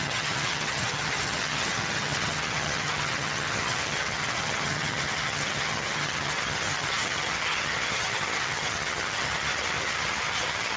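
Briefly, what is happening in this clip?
Steady downpour of rain hissing on the street and pavement.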